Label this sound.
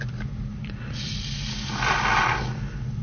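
spray foam can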